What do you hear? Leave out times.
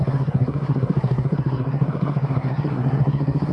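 Small motorbike engine running steadily while riding, a low hum with a fast, even pulse.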